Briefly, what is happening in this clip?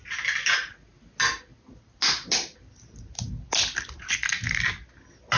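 Raw eggs being cracked open one after another: a series of short, sharp shell cracks and crunches as the shells are broken and pulled apart.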